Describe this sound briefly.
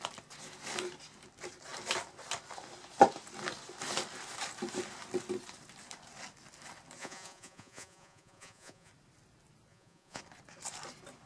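Zippers on Arc'teryx Maka 2 nylon waist packs being pulled open and shut, with the rustle and scrape of the packs' fabric being handled.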